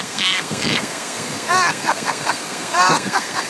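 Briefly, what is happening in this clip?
A man laughing out loud in bursts of short 'ha' sounds, a deliberate laughter-therapy laugh.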